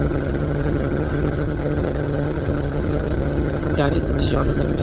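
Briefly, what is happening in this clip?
Steady drone of a P&M Quik flexwing microlight's engine and propeller in cruise, heard from the open cockpit with heavy wind rush on the microphone.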